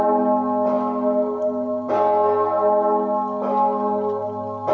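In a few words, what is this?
church bell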